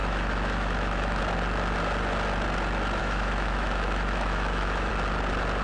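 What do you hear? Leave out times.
Steady engine and road noise of a vehicle cruising on a wet motorway, recorded on board, with a constant low hum and no change in speed or pitch.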